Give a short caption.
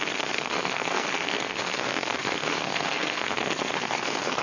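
Steady rain falling, an even hiss of many drops without let-up.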